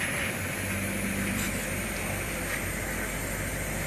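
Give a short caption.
Steady hum of a rolled ice cream machine's refrigeration unit running, with a few light clicks.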